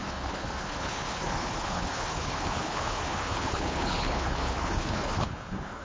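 Traffic noise from cars driving along a cobbled street: a steady rushing noise that swells, then cuts off abruptly about five and a half seconds in.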